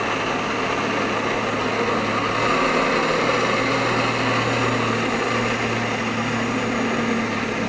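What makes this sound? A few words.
jet ski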